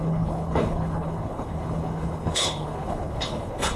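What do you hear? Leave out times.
Craftsman aluminum floor jack being lowered under a car's weight.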